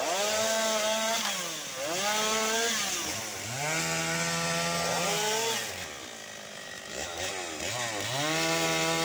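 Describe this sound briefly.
Stihl two-stroke chainsaw cutting through felled tree limbs.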